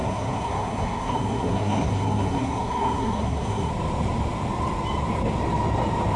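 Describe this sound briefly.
SMRT C151 train heard from inside the carriage as it runs, with a steady high motor whine over the rumble of the wheels. In the later part the whine falls in pitch and several tones sound together.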